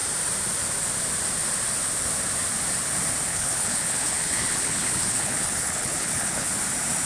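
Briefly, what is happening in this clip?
Waterfall plunging over rock ledges into a muddy pool: a steady, hissing rush of falling water.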